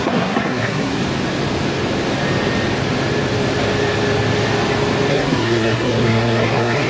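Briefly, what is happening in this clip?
Boeing 777 airliner taxiing, its jet engines running at low thrust with a steady whine over a constant rumble.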